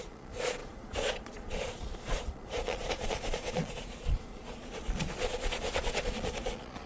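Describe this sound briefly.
Fingers rubbing and scratching through hair held close to a microphone.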